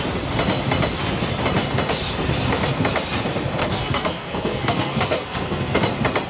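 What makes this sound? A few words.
freight train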